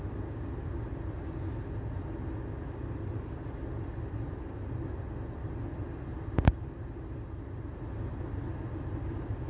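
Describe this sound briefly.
Steady engine and road noise inside a moving car's cabin.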